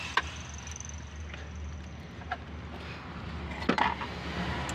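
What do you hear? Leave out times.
A few light clicks and knocks from parts of a car's fuel pump assembly and its hose being handled and fitted in the fuel tank opening.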